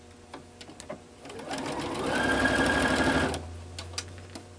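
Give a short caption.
Domestic electric sewing machine stitching a seam in pieced quilt blocks.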